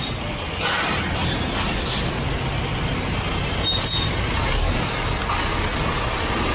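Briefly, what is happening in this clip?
A motor vehicle running.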